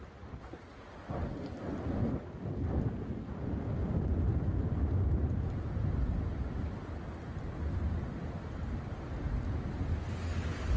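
Long rolling rumble of thunder over the steady hiss of heavy rain; the rumble swells about a second in, is loudest around the middle and keeps rolling, with a brighter surge near the end.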